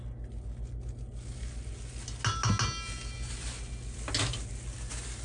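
Three quick knocks on a stainless steel mixing bowl, each ringing on briefly, then one more knock a couple of seconds later, over a low steady hum.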